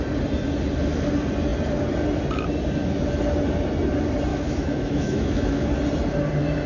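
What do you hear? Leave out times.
Union Pacific freight train of autorack cars rolling steadily past: a continuous loud rumble and rattle of steel wheels on rail, with a faint steady squeal from the wheels and occasional clicks.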